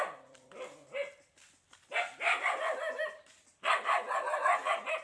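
Dog barking in four bursts, the last two each longer than a second.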